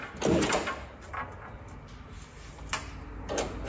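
Steel fold-down table on a Jeep tailgate being handled and latched: a quick pair of loud metallic clacks in the first second, then a lighter click and a knock towards the end.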